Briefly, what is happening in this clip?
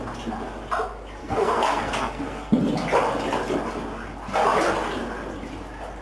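Waist-deep water sloshing and splashing in irregular surges as people wade through a flooded mine tunnel.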